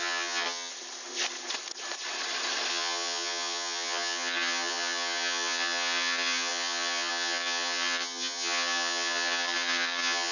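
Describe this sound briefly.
ANCA FX7 CNC tool grinder running with its coolant oil spraying inside the enclosure: a steady loud hiss with a steady hum and a high whine.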